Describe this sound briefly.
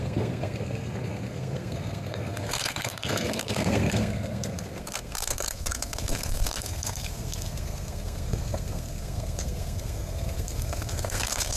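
Plastic toy vehicles cracking and snapping under a car tyre on asphalt, in several separate bursts of sharp crunching cracks. Between the bursts a car engine runs low and steady.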